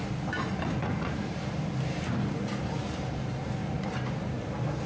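A steady low hum of kitchen machinery. A few light knocks and clinks of a metal server and plates come about half a second, one second and two seconds in, as a slice is lifted and plated.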